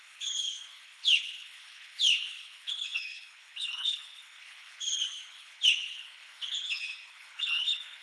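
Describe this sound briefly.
Osprey calling.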